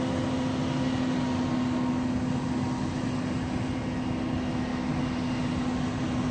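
Boom crane truck's diesel engine and hydraulics running under load while hoisting a rooftop unit: a steady drone with a steady hum.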